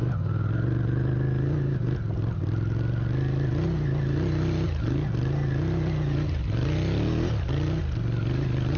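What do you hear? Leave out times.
Ducati Scrambler's air-cooled L-twin engine heard from the rider's seat as the motorcycle is ridden. The engine note rises and falls with the throttle and steps between gears.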